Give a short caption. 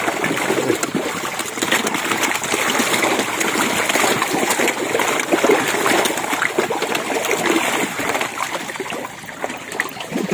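Many toman (giant snakehead) fish splashing and thrashing at the water surface in a feeding frenzy.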